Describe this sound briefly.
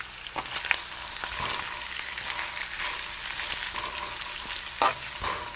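Boiled potato pieces frying in oil in a nonstick pan as a spatula stirs them through the onion masala: a steady sizzle with scattered scrapes and clicks of the spatula against the pan.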